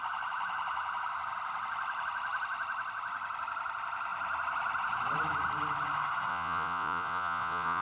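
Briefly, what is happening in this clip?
Several police vehicle sirens wailing at once as a convoy drives past, their overlapping rising and falling tones blending into one continuous wail.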